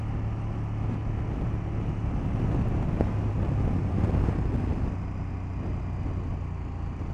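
KTM 1290 Super Duke GT's V-twin engine running steadily at an even cruising pace, with wind and road noise.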